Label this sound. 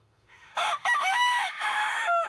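rooster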